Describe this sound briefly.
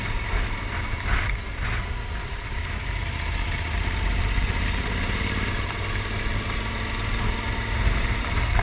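Riding on a Yamaha XT1200Z Super Ténéré: a steady low wind rumble on the microphone, with the bike's parallel-twin engine running beneath it and shifting in pitch now and then.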